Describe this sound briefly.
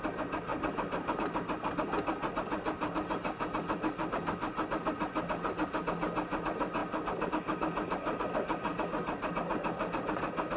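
12¼-inch gauge steam locomotive running under steam, heard from its footplate: a steady, fast, even rhythm of exhaust beats.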